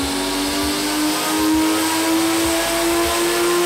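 Van engine under full load on a chassis dyno during a power run, its note climbing steadily in pitch and levelling off near the top near the end.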